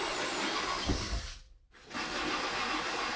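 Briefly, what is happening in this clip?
Cordless drill boring out holes in a steel winch mounting plate to 3/8 inch, the motor running under load with a high wavering whine.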